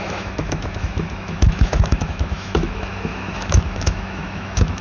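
Computer keyboard typing: scattered key clicks in a few short runs.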